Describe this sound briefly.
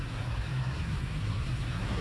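Wind rumbling on the microphone, a steady low buffeting with an even hiss above it.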